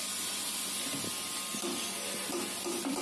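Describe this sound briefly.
Hot oil hissing steadily as field beans deep-fry.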